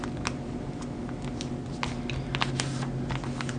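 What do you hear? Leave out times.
A sheet of paper being folded and creased by hand: soft rustling and scattered crisp crackles of the paper, over a faint steady hum.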